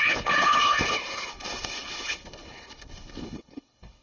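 A child's high-pitched squeal, wavering in pitch, lasting about the first second, then a steady hiss of a plastic snow saucer sliding over snow, which cuts off suddenly near the end.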